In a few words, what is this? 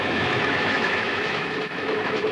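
soundtrack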